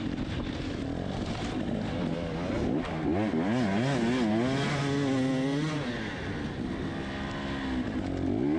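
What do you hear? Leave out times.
Off-road dirt bike engine, heard close up from the rider's helmet, revving hard and continuously.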